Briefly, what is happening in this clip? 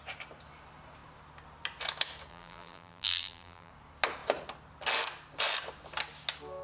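Metal aftermarket intake pipe and its rubber coupler being worked into place by hand on a Nissan 350Z: a run of irregular scrapes and clicks.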